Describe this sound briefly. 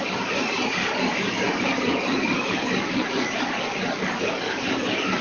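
Somet SM93 rapier weaving loom running, a steady mechanical clatter, with other looms running in the same shed behind it.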